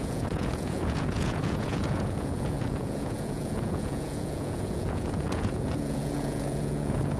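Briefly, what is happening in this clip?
Air force helicopter's rotor and turbine engine running loud and steady as it hovers and descends to land.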